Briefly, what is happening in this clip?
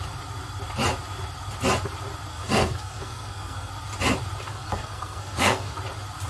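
Kitchen knife chopping fresh basil leaves on a cutting board.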